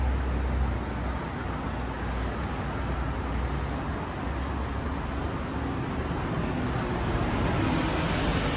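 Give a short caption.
Busy city street traffic: a steady wash of vehicles running past.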